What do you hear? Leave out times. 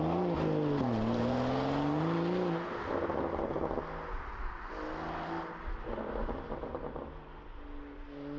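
BMW M2 F87's turbocharged 3.0-litre N55 straight-six, heard through a Milltek cat-back valved exhaust. It is revved several times while standing still, each rev rising and falling.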